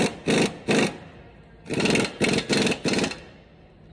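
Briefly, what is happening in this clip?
Impact wrench on a long extension hammering at a ball joint stud nut.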